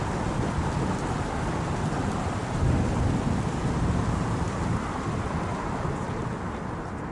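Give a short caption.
Rainstorm ambience: a steady hiss of heavy rain with low rolling thunder.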